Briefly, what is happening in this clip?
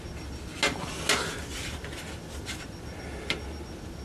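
A few sharp clicks and taps from handling soldering tools at the bench.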